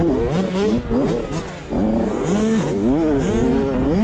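Onboard 65cc two-stroke motocross bike engine revving hard, its pitch climbing and dropping over and over as the throttle opens and shuts through the gears.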